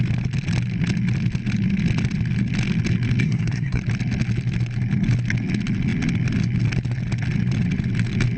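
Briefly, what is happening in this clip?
Mountain bike riding fast over a bumpy dirt singletrack, heard through an action camera's case: a steady low wind and rolling rumble with constant rattling and knocking from the bike over the ruts.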